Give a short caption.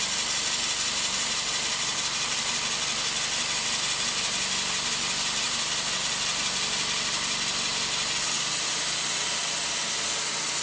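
Engine of a Timberking B-20 portable band sawmill running steadily.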